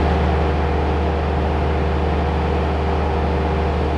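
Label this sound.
machinery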